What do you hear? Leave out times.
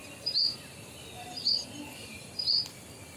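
Purple sunbird calling.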